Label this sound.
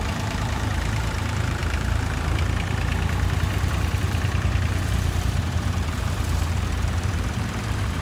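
tractor engine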